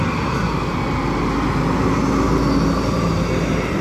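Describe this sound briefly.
Road traffic: a MAN city bus engine running as it pulls away.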